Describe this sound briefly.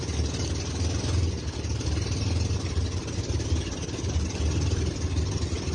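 Pumpboat's engine running steadily under way, a constant low hum, mixed with the rush of wind and water.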